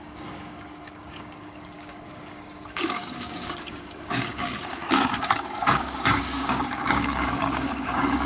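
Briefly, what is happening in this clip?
Lab vacuum homogenizer mixer at work: a steady motor hum.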